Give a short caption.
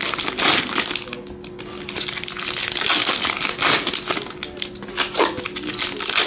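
Foil baseball card pack wrappers being torn open and crinkled by hand, in repeated bursts of rustling with short pauses between.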